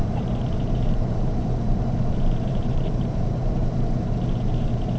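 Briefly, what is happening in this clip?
Steady low rumble with a constant hum, as of an idling vehicle, with a few faint, broken bursts of a weak two-way radio transmission that is too garbled to make out.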